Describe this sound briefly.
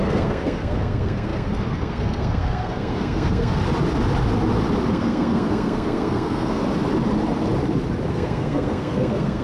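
Rushing, splashing water around a raft tube riding a water park rapids channel, with wind buffeting the microphone.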